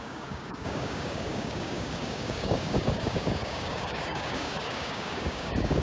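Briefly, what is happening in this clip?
Surf breaking and washing over a shingle beach, with strong wind buffeting the microphone in heavy gusts.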